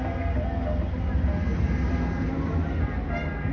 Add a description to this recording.
ON FAIT LE MAXIMUM DE BRUIT POUR SOUTENIR UN CANDIDAT